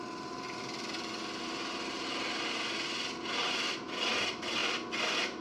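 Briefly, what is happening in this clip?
A wood lathe runs with a steady hum while a turning tool cuts the spinning natural-edged wood of a birdhouse top.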